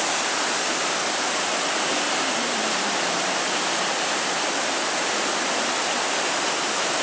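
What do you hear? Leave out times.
Waterfall rushing steadily.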